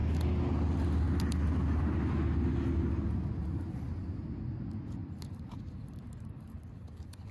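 A road vehicle going by, its steady low engine and tyre rumble fading away over the second half, with a few light clicks of paper being handled.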